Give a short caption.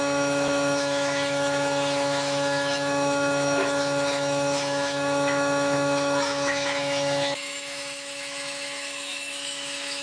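Handheld circular saw running with a steady whine and cutting across pine pallet slats in several passes, the rasp of the blade in the wood coming and going over the motor.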